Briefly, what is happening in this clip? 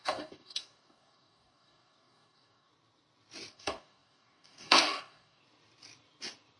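Chef's knife slicing ginger on a wooden chopping board: sharp knife strikes on the board at an uneven pace, some single and some in quick runs, with short pauses between.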